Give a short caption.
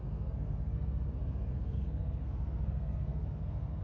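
Steady low rumble of a train running through a long rock tunnel, heard from inside the driver's cab.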